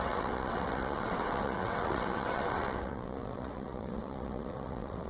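A steady mechanical hum that drops a little in level about halfway through, with no distinct clicks or knocks.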